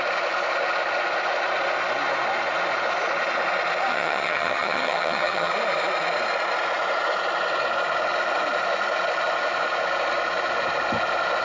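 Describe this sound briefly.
Radio-controlled scale Caterpillar wheel loader's electric drive running: a steady, dense mechanical whir with rattling.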